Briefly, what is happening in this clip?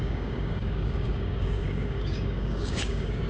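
Steady low rumble of outdoor background noise.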